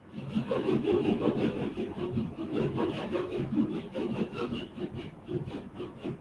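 Scratchy rubbing noise over a video-call microphone line, starting about half a second in and going on unevenly.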